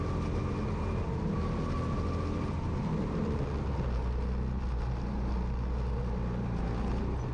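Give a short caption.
Onboard sound of a Sodi RT8 indoor rental kart's engine running at racing speed round the track. Its pitch rises and falls again and again as the driver accelerates and lifts, over a steady heavy low rumble, heard close through a camera mounted on the kart itself.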